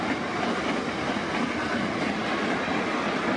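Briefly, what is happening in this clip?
Long freight train of flat wagons rolling past, a steady noise of steel wheels on the rails.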